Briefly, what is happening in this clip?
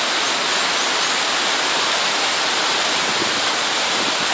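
River water rushing steadily over a curved, stepped stone weir, a constant full cascade of falling water.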